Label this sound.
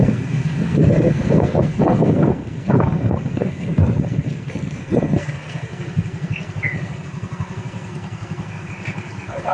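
voices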